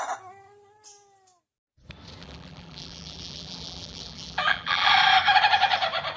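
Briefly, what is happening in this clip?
Roosters crowing one after another, several separate crows from different birds.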